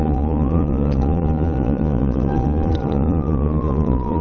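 Police car siren wailing, one slow rise over about the first three seconds and a slow fall near the end, over the steady road and engine rumble inside the patrol car at highway speed.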